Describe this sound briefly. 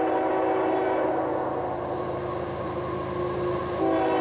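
Union Pacific diesel locomotive's air horn giving a horn salute, several chord blasts over the rumble of the passing freight train.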